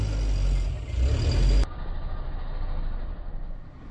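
A truck's engine running close by, a loud deep rumble that cuts off abruptly just under two seconds in. A quieter, muffled rumbling noise follows.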